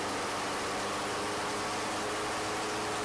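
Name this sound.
lawnmower engine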